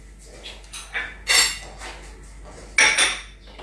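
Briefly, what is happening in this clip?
Kitchen dishes and utensils clattering.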